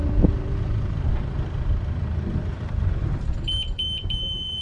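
Low rumble of the sailboat's Yanmar diesel as it is shut down. Then the engine panel's alarm buzzer sounds: two short high beeps about three and a half seconds in, followed by one long steady beep. This is the usual warning when the engine stops with the key still on.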